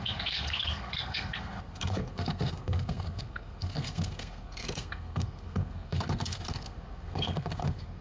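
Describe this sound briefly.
Java sparrows in a wire cage making rapid, irregular clicks and taps in clusters, like beaks and feet knocking on the cage.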